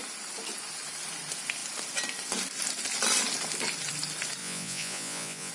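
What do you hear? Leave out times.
Hot oil sizzling in a kadai as a tempering of garlic, urad dal, cumin and dried red chillies fries.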